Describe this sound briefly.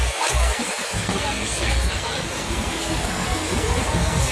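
Car moving slowly along a wet road: a steady low engine and road rumble.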